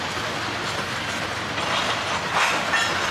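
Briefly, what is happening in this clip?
Open gravel hopper cars of a long freight train rolling past: a steady rumble of steel wheels on rail, broken by occasional sharp clacks as wheels cross rail joints.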